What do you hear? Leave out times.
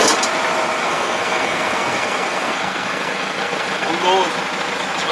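Kubota 44-horsepower tractor's diesel engine running steadily while the tractor backs up and couples to a wing harrow.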